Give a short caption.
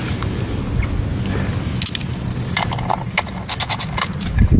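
Sharp metallic clicks and clinks of a ratchet and 14 mm socket undoing the oil filler bolt on a scooter's final-drive case.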